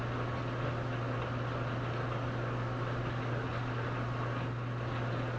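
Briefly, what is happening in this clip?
Metal lathe running steadily with a shaft turning in its chuck: a constant low motor and gear hum.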